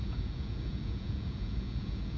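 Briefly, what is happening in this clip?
Steady cabin drone of a Boeing 737-800 in flight, its CFM56-7B turbofan engines and airflow heard from a window seat beside the engine.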